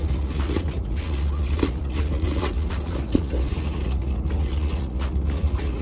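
Plastic packaging being handled and opened by hand, with scattered crinkles, scrapes and small clicks, over a steady low hum.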